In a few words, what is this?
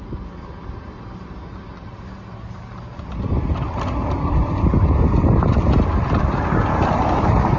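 wind noise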